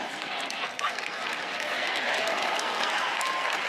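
Studio audience laughing and clapping in response to a joke: a steady, fairly quiet wash of crowd laughter and murmur with scattered hand claps.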